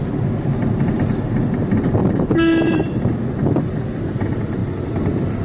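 A vehicle horn gives one short toot, about half a second long, a little after two seconds in. Under it runs a steady low rumble of vehicles on the road.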